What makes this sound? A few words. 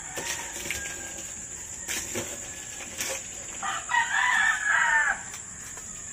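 rooster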